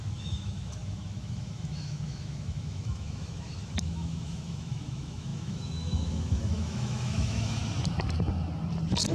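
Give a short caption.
Steady low rumble of background noise, with a few faint sharp clicks scattered through it.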